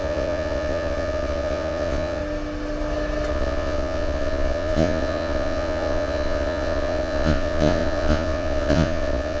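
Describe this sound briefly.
Compression testing machine running with a steady two-tone hum.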